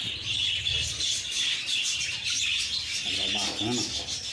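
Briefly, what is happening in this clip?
Budgerigars chattering and chirping continuously, a dense, high, rapid warble from several birds.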